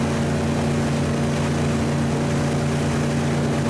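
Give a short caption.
Wakesurf boat's engine running steadily under way, a constant drone heard from aboard, over the rushing water of the wake.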